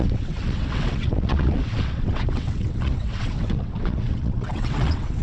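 Wind blowing hard across the microphone, a steady low rumble with gusts, over waves washing around a small open boat at sea.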